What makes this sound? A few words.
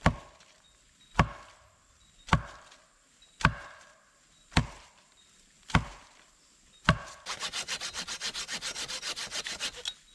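wood chopping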